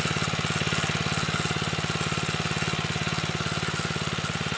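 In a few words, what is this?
rotary tiller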